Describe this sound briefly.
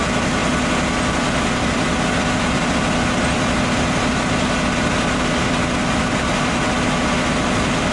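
John Deere 9520RX tracked tractor running steadily under way, a continuous engine drone with a steady low hum.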